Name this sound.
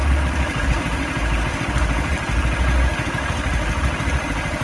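rain and engine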